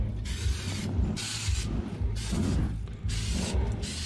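Aerosol coconut-oil cooking spray hissing in a series of short bursts onto a hot charcoal grill grate.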